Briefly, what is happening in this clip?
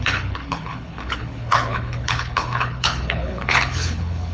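A metal spoon and fingers tapping, scraping and clicking against a cooked crab's shell while picking out the meat: irregular sharp clicks.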